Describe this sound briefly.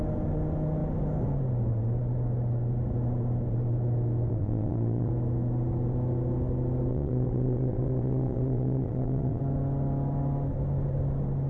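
Proton Wira's 1.6-litre 4G92P inline-four engine running under way with steady road noise.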